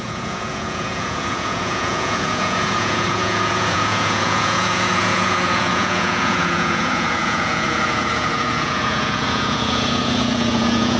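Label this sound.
truck engine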